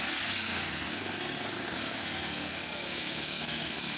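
ATV engine running as the quad drives through floodwater, with water splashing from its wheels.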